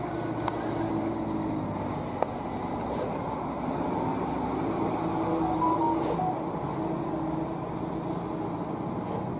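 Road traffic running steadily on a mountain road: engines and tyres of passing vehicles, with a heavy truck approaching. A few brief high tones sound about two-thirds of the way in.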